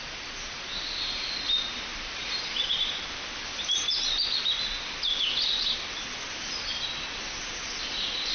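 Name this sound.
birds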